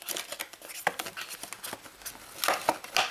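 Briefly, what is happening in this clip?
Crinkling plastic and cardboard packaging being handled and opened, with many sharp, irregular crackles and tearing sounds.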